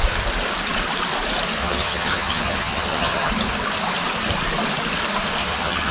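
Small woodland stream trickling over rocks into a shallow pool: a faint, steady running-water sound.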